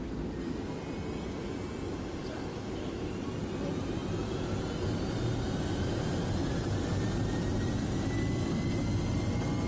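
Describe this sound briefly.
Boeing 757-200's Pratt & Whitney PW2000 turbofan engines spooling up to takeoff thrust, heard from inside the cabin.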